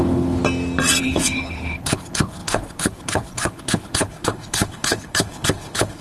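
A cleaver slicing a lemongrass stalk on a wooden chopping board, with steady, even chops about three a second. It starts about two seconds in, after a few knocks of hands tossing raw intestine and tripe in a stainless-steel colander.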